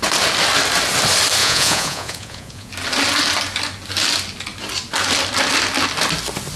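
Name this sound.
plastic packaging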